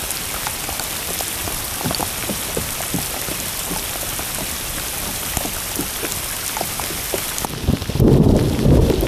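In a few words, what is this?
rain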